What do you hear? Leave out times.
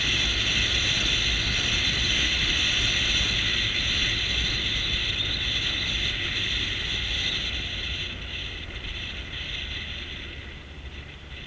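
A motorcycle on the move, heard through a bike-mounted camera: a steady rush of wind and engine noise.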